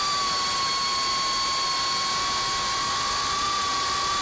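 GEPRC CineLog35 3.5-inch FPV drone's motors and propellers whining steadily in flight, heard from on board. The pitch sags slightly near the end.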